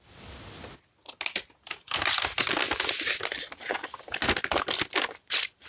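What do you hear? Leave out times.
Sheets of paper rustling and crinkling as they are handled and turned over, in uneven bursts with quick crackles.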